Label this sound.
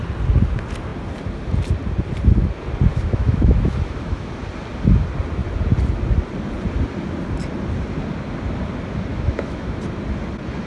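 wind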